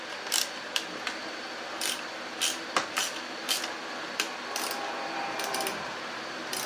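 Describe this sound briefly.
Hand ratchet working a bolt on the engine in short, uneven strokes.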